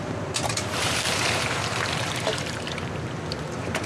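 Soy milk being poured from a metal pot into a shallow copper pan: a steady splashing pour that thins out after about two and a half seconds. A few light metal clicks come near the start and again near the end.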